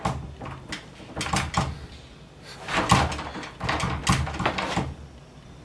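A door's lever handle being yanked and jiggled again and again, its latch rattling and clicking in bursts: the door is locked and will not open.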